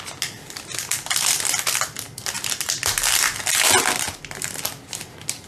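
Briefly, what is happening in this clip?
Foil wrapper of a trading-card pack being torn open and crinkled by hand.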